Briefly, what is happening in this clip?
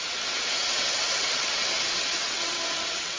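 Steam locomotives hissing steam: a steady hiss that changes abruptly a few times.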